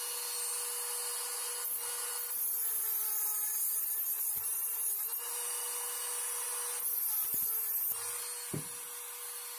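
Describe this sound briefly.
Dremel 8100 cordless rotary tool running a cut-off disc with a steady high whine, grinding old super-glue adhesive out of a groove in the steel vise screw.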